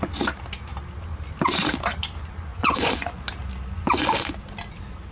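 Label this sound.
pouring oil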